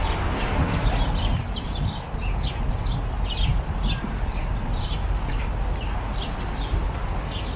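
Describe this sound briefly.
Small birds chirping steadily in many short, quick downward-sweeping notes, over a steady low rumble of outdoor background noise.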